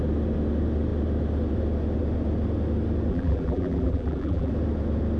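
Ultralight aircraft's engine and propeller droning steadily in cruise, heard inside the cockpit with airflow noise over the cabin.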